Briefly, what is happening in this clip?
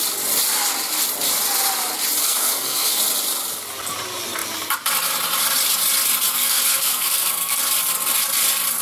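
A 7-inch electric polisher/sander with an abrasive disc grinding down the MIG welds on a sheet-metal patch panel seam, its motor whine wavering with the load.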